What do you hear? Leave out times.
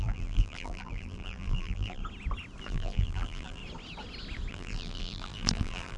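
A flock of birds calling close by: a dense, continuous run of many short high calls from several birds at once.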